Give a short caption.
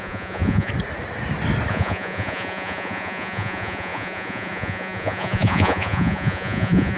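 Shallow stream running over rocks, a steady rushing, with several low thuds on the microphone.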